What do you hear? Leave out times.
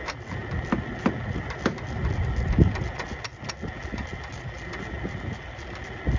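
Hand ratchet clicking in quick runs while a mounting bolt of a replacement A/C compressor is run down and tightened, with metal tool knocks. It is heard over steady workshop noise with a constant high whine.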